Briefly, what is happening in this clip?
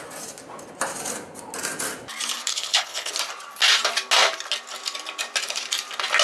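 Workshop tool work.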